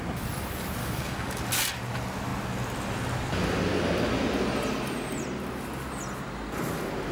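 Street traffic noise: a steady rumble of passing vehicles, swelling a little about three and a half seconds in, with a brief hiss about one and a half seconds in.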